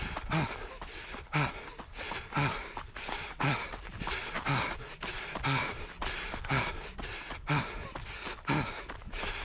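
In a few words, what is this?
treadmill running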